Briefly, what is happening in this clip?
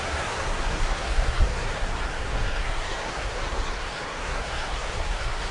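Ocean surf.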